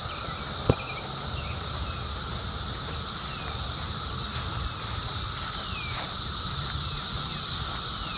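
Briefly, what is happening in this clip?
Chorus of 17-year periodical cicadas: a continuous high-pitched drone with a fainter, lower steady hum beneath it, growing gradually louder.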